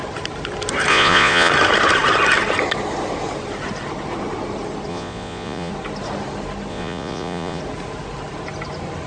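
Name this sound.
fishing reel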